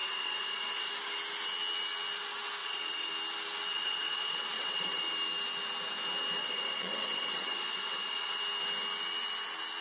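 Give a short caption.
Hand-held electric marble polisher running with a grey polishing pad pressed against a marble slab: a steady motor whine over a rubbing, grinding hiss.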